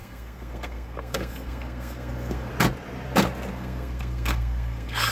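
Glovebox of a Rover Streetwise being opened: a few sharp plastic clicks from the handle and latch, then a longer clatter near the end as the lid swings down. Under it runs the steady low hum of the car's 1.4 K-series engine idling.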